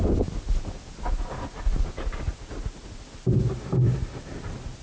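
Dull thumps and knocks on wood as a scalloped wooden piece is handled and tapped into place in a plywood cabinet case, several scattered knocks with the two loudest about three and a half and four seconds in.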